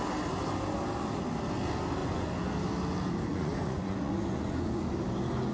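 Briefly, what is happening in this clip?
A pack of winged sprintcars racing on a dirt speedway oval: many engines running together in a loud, continuous roar, their pitch rising and falling as the cars go through the turns and past.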